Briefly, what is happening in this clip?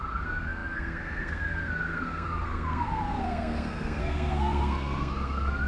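Ambulance siren in a slow wail.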